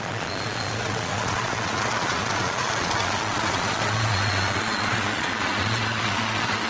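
HO-scale model train running along the layout track: a low motor hum that swells and fades, with faint ticking from the wheels over a steady background hiss.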